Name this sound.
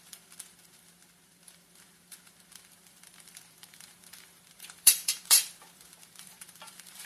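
stirring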